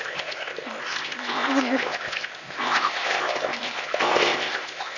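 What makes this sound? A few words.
wading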